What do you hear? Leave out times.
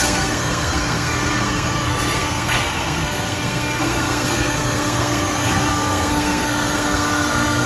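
Car wash tunnel equipment running: a steady mechanical hum and whir with a held low drone and a few faint clicks.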